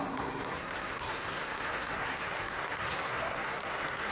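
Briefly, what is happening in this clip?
Audience applauding steadily, a dense patter of many hands with sharper individual claps standing out.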